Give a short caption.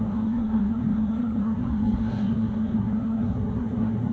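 Steady low background hum in a small room, one constant tone held throughout, with a few faint soft rustles.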